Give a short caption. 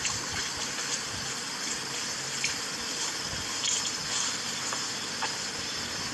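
Steady rushing, water-like noise with a few faint clicks scattered through it.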